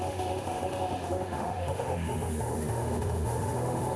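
Arctic Cat Jag 440 snowmobile's two-stroke twin-cylinder engine running steadily.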